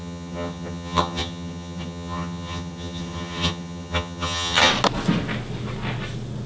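Scattered light clicks and taps of tools and leather being handled on a workbench cutting mat, with one sharper knock about four seconds in, over a faint steady low hum.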